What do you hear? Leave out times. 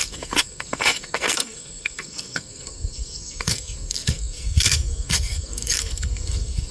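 Irregular sharp knocks and cracks of bamboo being cut and worked by hand.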